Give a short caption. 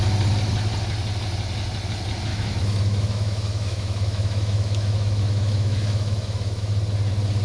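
Heavy diesel engine running steadily with a deep hum.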